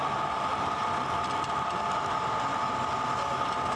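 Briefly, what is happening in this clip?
Electric toy train running on three-rail tinplate track, heard up close from on board.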